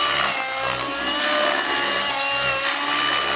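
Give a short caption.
Nitro RC helicopter's Align 50 Hyper two-stroke glow engine running at high rpm under a governor. Its high-pitched note wavers up and down continuously as the load changes through hard 3D manoeuvres.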